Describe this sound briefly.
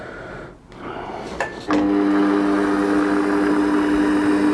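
Small metal lathe: a few clicks and knocks.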